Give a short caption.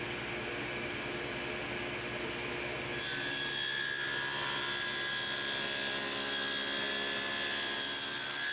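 Table saw with a wobble wheel dado blade running.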